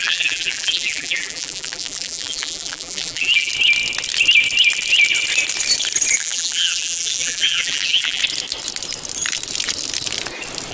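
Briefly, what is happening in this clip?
Small birds chirping, short twittering and trilled phrases following one another, over many faint ticks.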